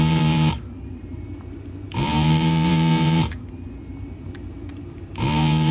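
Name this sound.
desoldering pump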